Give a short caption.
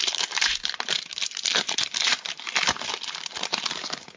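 Foil football card pack being torn open and crinkled by hand.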